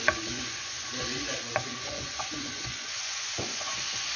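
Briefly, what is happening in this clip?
Sliced hot dogs with onion, jalapeño and tomato sizzling in a frying pan while a wooden spoon stirs them, tapping and scraping against the pan.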